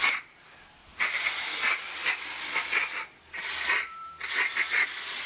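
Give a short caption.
Hose-end coil-cleaner spray gun hissing as it shoots a jet of water and cleaner into a heat pump's outdoor coil. The spray starts and stops several times with short breaks.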